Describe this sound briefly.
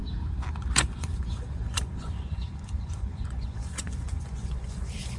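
Hand pruning shears snipping small sucker shoots, a few short sharp snips.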